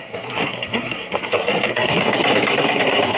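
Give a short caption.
Old black cast-iron domestic sewing machine stitching cloth in rapid runs.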